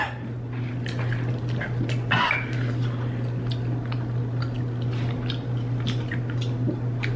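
A short cough about two seconds in from a person eating Carolina Reaper pepper jerky, the heat catching in the throat. Faint small clicks are scattered throughout over a steady low hum.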